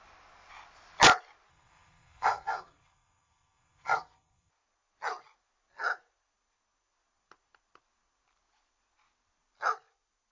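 Newfoundland dog giving a series of short, single play barks while romping with a person: about seven in all, the first and loudest about half a second in, two in quick succession soon after, and a last one near the end.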